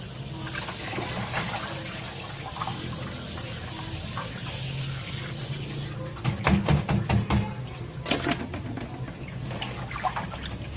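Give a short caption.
Tap water running into a metal basin in a sink, with splashing and sloshing as hands rub and rinse fish in the water.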